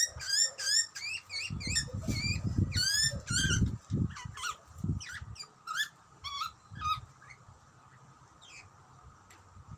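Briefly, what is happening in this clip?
Juvenile grey butcherbird begging for food.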